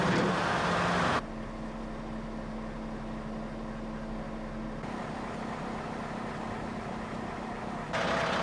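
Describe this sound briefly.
Snowplow truck's diesel engine idling steadily while its plow blades are worked.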